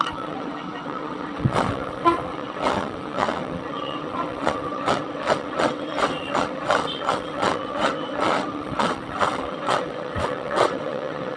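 Toy RC stunt car running on a tabletop: a steady hum, joined from about one and a half seconds in by a quick series of sharp clicks or taps, about two to three a second.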